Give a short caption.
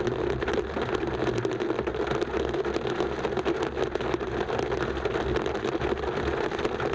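Hail drumming densely and without let-up on a car's roof and windshield, heard from inside the moving car over steady engine and tyre noise.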